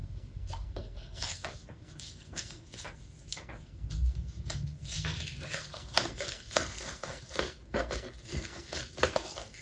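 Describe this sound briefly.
Painter's tape (FrogTape) being peeled slowly off a textured acrylic painting.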